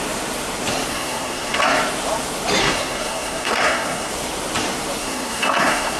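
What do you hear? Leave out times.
Two-cylinder 2-8-2 steam locomotive of class 41 moving off slowly.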